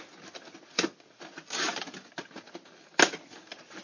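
Cardboard trading-card box and its plastic card tray being handled and pried open: scattered rustles and crinkles with sharp snaps about half a second in and about three seconds in, the second the loudest.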